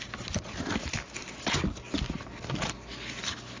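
Nickels clinking against each other as a paper coin roll is opened and poured out onto a cloth mat: a series of separate metallic clinks, the loudest a little before the middle.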